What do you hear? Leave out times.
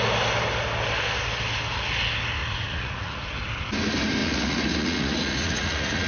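Freight train passing a railroad crossing: a steady low rumble under a broad rushing noise.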